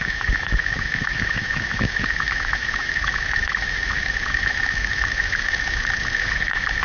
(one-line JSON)
{"title": "Vyzuoneles. Lithuania, underwater activity", "date": "2016-07-26 15:10:00", "description": "underwater activity in a pond just right after rain", "latitude": "55.53", "longitude": "25.55", "altitude": "92", "timezone": "Europe/Vilnius"}